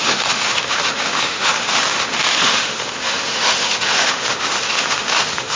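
Tissue paper crinkling and rustling as hands unfold it, with a louder crackle about two and a half seconds in and again near the end.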